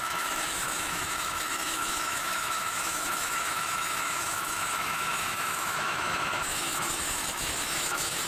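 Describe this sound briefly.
Wood lathe started up and running, with a hand turning tool cutting into a spinning wooden blank to rough it round: a steady scraping, hissing cut over a constant tone from the machine.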